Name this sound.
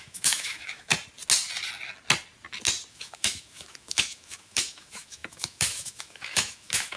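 banknotes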